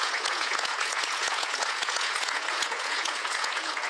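Crowd giving an ovation: steady, dense clapping.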